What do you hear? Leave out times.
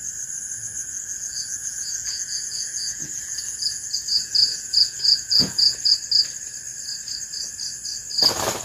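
Night insect chorus: several steady high-pitched trills from crickets and other insects, with bursts of rapid chirping coming and going.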